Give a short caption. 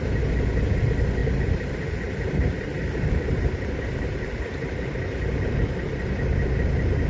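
Heavy wrecker's diesel engine running under hydraulic load as its boom lifts and lowers a semi tractor.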